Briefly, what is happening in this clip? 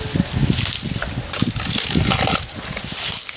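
An Asian elephant feeding on a pile of grass stalks: the stalks rustle, crackle and snap as she pulls them up with her trunk and chews them, in scattered irregular bursts.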